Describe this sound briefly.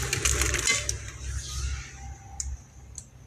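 Light handling noise: a soft rustle with scattered small clicks and clinks.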